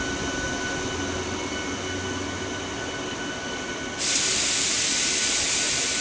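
Three-phase MEMU electric train pulling away, its electric traction drive giving a steady whine over a low rumble. About three and a half seconds in, a louder, steady hiss cuts in suddenly and covers the whine.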